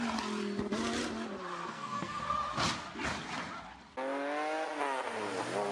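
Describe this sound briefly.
A supercar's engine revving hard, its pitch climbing and dropping with throttle and gear changes.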